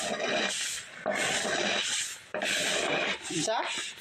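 Wooden rake and broom scraping dried corn kernels across a concrete drying floor, in repeated rasping strokes with a short break between each.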